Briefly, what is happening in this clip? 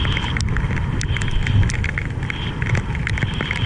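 Wind rushing over an action camera's microphone while riding a wing foil board over the water: a low rumbling rush that swells and eases, scattered crackles, and a thin high whistle that fades in and out.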